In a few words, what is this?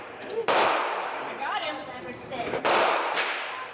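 gunshot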